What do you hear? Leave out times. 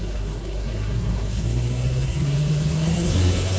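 Triumph TR3's four-cylinder engine running as the car is driven, its note climbing in pitch as it accelerates and dropping back between climbs, several times over.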